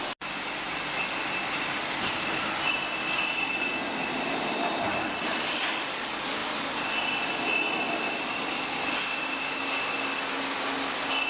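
Champagne neck-freezing and disgorging line machinery running: a steady loud mechanical noise with a high whine that comes and goes, over a low hum.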